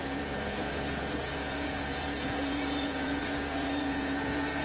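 Boat motor running at a steady speed, an even drone over a constant rushing hiss.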